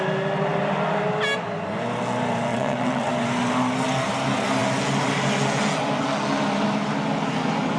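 A pack of Reliant Robin three-wheelers racing together, many small engines running at once, with a short high toot about one and a half seconds in.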